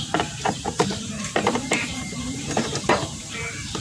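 Ratchet socket wrench on a long extension bar loosening small 8mm bolts on a motorcycle's air filter cover: irregular metallic clicks and ticks, about ten in all, with uneven gaps.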